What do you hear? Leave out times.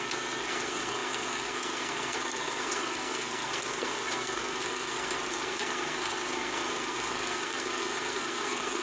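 Small petrol engine running steadily at working speed, turning a homemade auger branch shredder through a reduction gearbox. Irregular sharp cracks and clicks sound over it as branches about 20 mm thick are pulled in by the auger and chopped.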